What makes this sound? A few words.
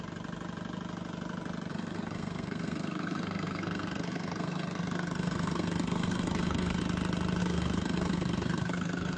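outboard motor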